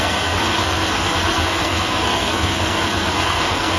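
1969 Opel Commodore A's straight-six engine idling steadily with the bonnet open, running again now that fuel is reaching the carburettor.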